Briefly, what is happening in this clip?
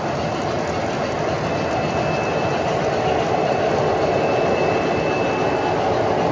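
Model freight cars rolling past on an O-gauge layout.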